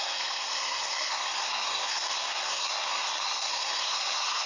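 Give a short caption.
Farm tractor engine running hard at a tractor pull.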